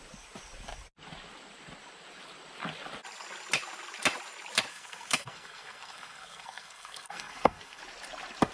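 Stream water running steadily through a dug trench and a metal channel. A few seconds in come four sharp knocks about half a second apart, and two more near the end.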